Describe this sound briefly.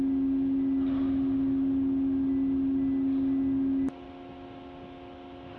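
Loud, steady machinery hum from the ship, with a strong low tone holding one pitch.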